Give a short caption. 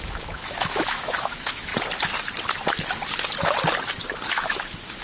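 Water splashing and sloshing in quick, irregular splashes, as when someone works by hand in shallow flood water.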